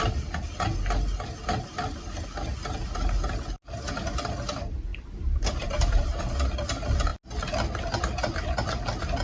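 Wire whisk beating thin crepe batter in a glass bowl: a quick, even run of light clicks and taps as the wires strike the glass. It breaks off abruptly twice.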